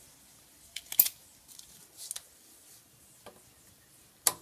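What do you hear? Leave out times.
Scattered sharp clicks and knocks from small parts being handled by hand.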